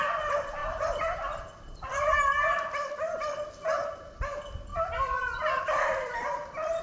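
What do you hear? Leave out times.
A pack of beagles baying on a swamp rabbit's trail, several dogs' voices overlapping in a near-continuous chorus with a few brief pauses: the hounds are running the rabbit.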